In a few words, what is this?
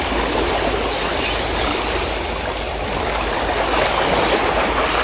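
waves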